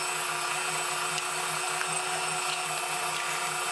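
Electric stand mixer running steadily, its beater turning through thick cheesecake batter in a stainless steel bowl: a constant motor whine over a low hum that pulses at an even rate.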